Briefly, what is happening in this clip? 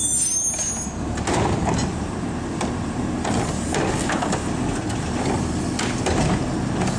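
Autocar ACX garbage truck's diesel engine revving, with a rising hydraulic whine as the Curotto-Can arm lifts and dumps a cart. After a sudden cut the truck is farther off and grows louder as it comes closer.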